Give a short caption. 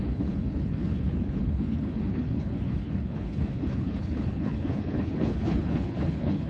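Freight cars of a mixed manifest train (tank cars, boxcars and autoracks) rolling past, a steady low rumble of steel wheels on the rails.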